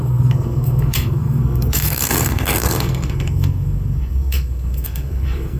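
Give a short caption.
Clear plastic shrink-wrap being torn and peeled off a cardboard iPad box, crinkling and crackling, with scattered sharp clicks and taps as the box is handled.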